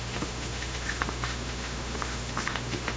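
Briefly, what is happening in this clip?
A cat chewing dried bonito flakes from a bowl.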